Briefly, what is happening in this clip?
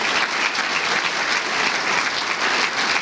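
Large audience applauding, a dense steady clapping that carries on without a break.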